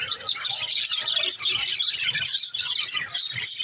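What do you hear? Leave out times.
A flock of budgerigars chirping and warbling, many overlapping chirps in a continuous busy chatter.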